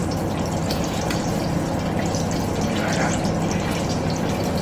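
Oil and butter sizzling steadily in a frying pan on the stove, an even crackling hiss.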